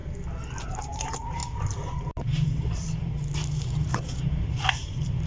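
Silicone spatula stirring a thick, wet spice paste in a steel bowl: irregular squelches and scrapes with sharp clicks against the bowl, over a low steady hum. The sound drops out for an instant a little before halfway.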